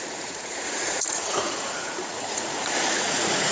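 Sea water washing and surging against shore rocks, a steady hiss, with one sharp click about a second in.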